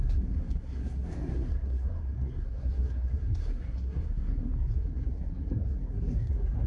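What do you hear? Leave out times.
Cabin noise inside a moving city bus.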